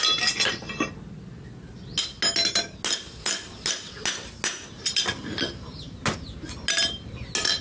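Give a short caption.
Hand hammer striking an axe head held in tongs on a cylindrical steel post anvil, metal on metal with a short ring after each blow.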